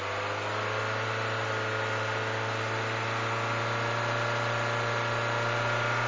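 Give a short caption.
VW Golf IV 1.4 75 PS four-cylinder petrol engine being revved.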